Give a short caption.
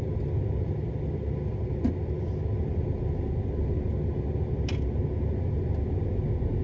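Steady low rumble of a car driving, engine and tyre noise heard from inside the cabin, with a few faint clicks along the way.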